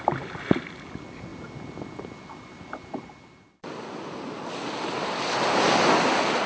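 Open-sea ambience on a small fishing boat, with a few light knocks as fishing gear is handled over the side, fading out. After a moment of silence, a smooth whoosh of noise swells up and dies away.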